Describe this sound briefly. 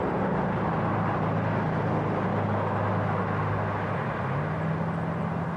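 A vehicle passing on the road.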